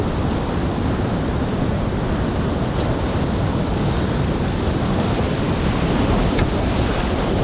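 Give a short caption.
Loud rushing of a whitewater rapid, heard from inside a kayak running it, with water splashing over the camera.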